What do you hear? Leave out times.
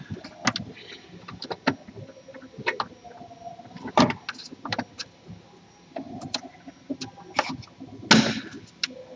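Scattered, irregular light clicks and knocks over a faint low hum.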